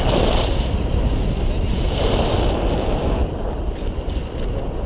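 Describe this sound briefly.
Wind buffeting the microphone of a pole-mounted camera on a tandem paraglider in flight, a steady, low-heavy rumble of rushing air.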